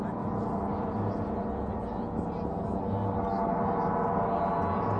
Large demonstrations often create strange surreal moments and the extinction rebels are particularly inventive. Three large Chinese gongs have been brought to Waterloo Bridge to add to the trees, plants, beautiful coloured paper insects and everything else. Their sound blends with the people, bass sound system and police helicopters overhead.